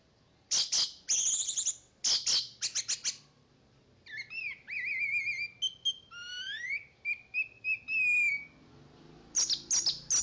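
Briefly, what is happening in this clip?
Caged songbird singing in loud phrases of rapid, repeated high notes and trills, with a few slurred whistles, broken by short pauses.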